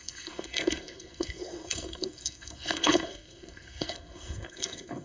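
Scattered short, splashy pops and clicks from a Yara Shotgun 90 popper lure being jerked across the water surface to draw up a peacock bass; the loudest pop comes about three seconds in.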